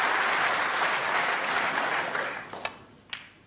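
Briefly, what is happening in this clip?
Snooker crowd applauding a century break.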